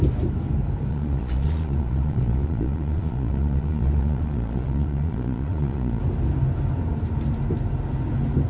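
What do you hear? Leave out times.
Passenger train in motion, heard from inside the carriage: a steady, even low rumble.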